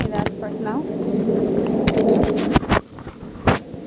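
Handling noise from a handheld camera being moved: a string of sharp clicks and knocks, over indistinct low voices.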